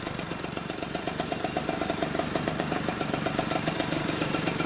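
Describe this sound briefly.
Single-cylinder air-cooled engine from a 1942 aircraft auxiliary power unit, mounted in a custom bicycle, idling steadily with a rapid, even firing beat. Its spark plug has been opened up to get a better spark.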